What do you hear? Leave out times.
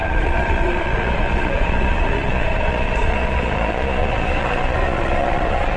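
Delhi Metro train at a station.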